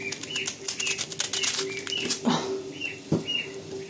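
A small kitchen knife cutting into a crisp head of cabbage: a rapid crackle of snapping leaf cuts in the first couple of seconds, then a single knock. A bird chirps repeatedly in the background.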